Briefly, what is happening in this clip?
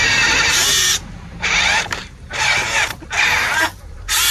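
Small electric motors and gearboxes of a radio-controlled toy construction machine whining as it works, starting and stopping abruptly again and again.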